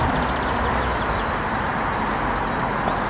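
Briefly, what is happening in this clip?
Steady outdoor background noise, a low rumble with hiss, with a few faint high bird chirps.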